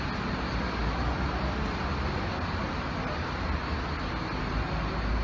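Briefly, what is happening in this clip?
Steady low rumble of a delivery van's engine running close by, with street noise.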